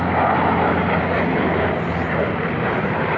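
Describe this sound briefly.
Formation flyby of two jet fighters and a propeller-driven warbird: loud, steady jet engine noise with a low hum underneath, swelling slightly a couple of times.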